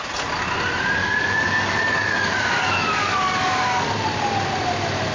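A fire-engine siren wailing up in pitch for about two seconds, then winding slowly down through the rest of the clip, over a steady low rumble.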